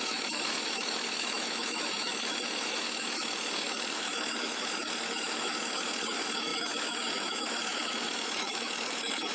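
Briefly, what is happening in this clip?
Excavator-mounted hydraulic rock drill boring into rock: a loud, steady, unbroken drilling noise, with dust blowing out of the hole as it drills.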